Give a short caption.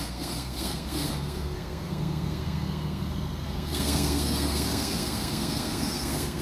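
A low, steady machine rumble, like a workshop compressor or engine running.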